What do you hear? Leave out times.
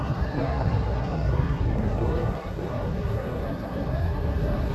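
Police sirens: a fast yelp and a slower rising-and-falling wail sounding together.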